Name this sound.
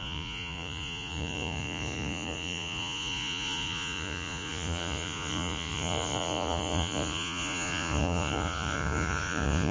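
hand tractor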